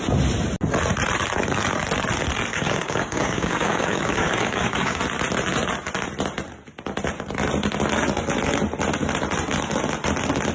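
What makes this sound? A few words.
firecracker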